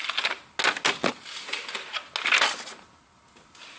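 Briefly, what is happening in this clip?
Paper being handled and crumpled.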